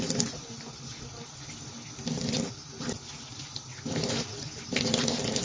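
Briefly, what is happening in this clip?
Kitchen tap running into a sink while fish are rinsed and cleaned under the stream.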